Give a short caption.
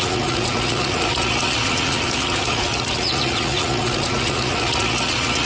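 Small electric motor of a miniature DIY concrete mixer running steadily with a low hum, its turning drum churning wet cement mix with a sloshing sound and many small clicks.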